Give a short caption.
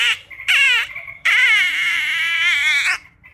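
Birds squawking loudly.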